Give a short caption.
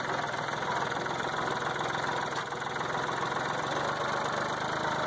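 Farm tractor engine running steadily at working speed, close to the microphone.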